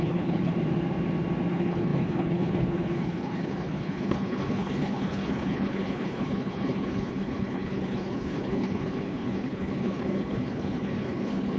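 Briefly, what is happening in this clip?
Steady cabin drone of a jet airliner's engines and airflow, heard from a window seat while descending on approach.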